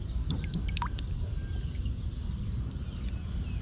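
Water dripping and trickling from wet cupped hands, with a few short high ticks about half a second to a second in, over a steady low rumble.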